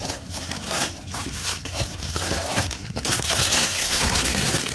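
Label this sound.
paper packaging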